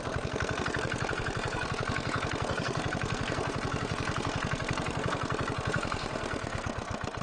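Small engine of a water pump running steadily with a fast, even knocking beat, draining the pond through the hose. The level dips briefly near the end.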